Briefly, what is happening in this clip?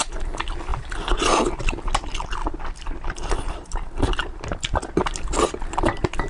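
Close-up mouth sounds of a person eating a saucy braised chicken head: irregular chewing, biting and sucking noises, one after another.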